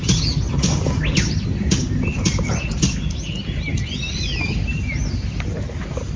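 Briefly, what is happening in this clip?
Several small birds chirping and calling.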